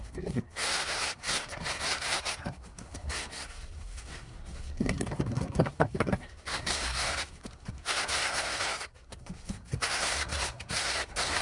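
Trowel and wooden straightedge scraping and rubbing over damp, gritty sand-cement floor screed as it is spread and levelled, in repeated uneven strokes.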